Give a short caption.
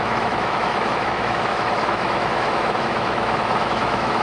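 Search-and-rescue helicopter hovering low over the sea during a winching exercise, its rotor and turbine engines giving a steady drone.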